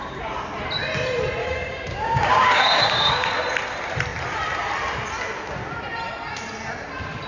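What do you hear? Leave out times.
Volleyball game sounds in an echoing gymnasium: the ball is struck sharply during a rally, with shouting and voices from players and spectators rising in swells.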